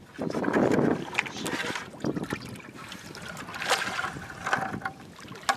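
Shallow seawater splashing and sloshing as spotted scat are grabbed in the water and dropped into a plastic bucket, with a few sharper splashes about four seconds in and near the end.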